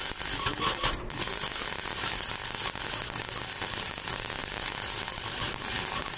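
MIG welder arc crackling steadily as steel is welded, fusing the new box-section cross member to the vehicle's floor.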